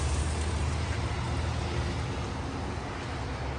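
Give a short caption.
Hand-forged brush axe (bill hook) chopping into shrub stems: five sharp cuts.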